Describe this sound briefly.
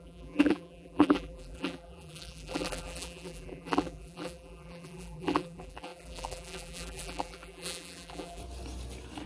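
Someone chewing a crunchy snack close to the microphone: irregular sharp crunches, several in a row at times.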